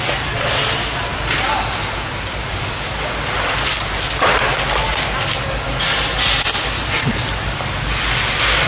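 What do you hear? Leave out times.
Outdoor ambience of indistinct background voices, with dry leaf litter crackling and rustling in short clicks, a steady low hum, and two brief high chirps.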